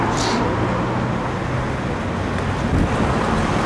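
Street traffic noise with a vehicle engine running steadily, and a short hiss about half a second in.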